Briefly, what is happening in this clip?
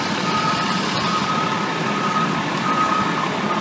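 An FDNY pumper fire engine backs into its firehouse bay.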